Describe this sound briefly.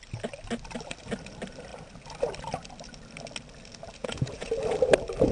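Muffled underwater rush of water moving around a waterproof camera.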